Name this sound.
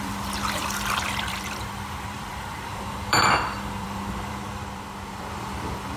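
pouring water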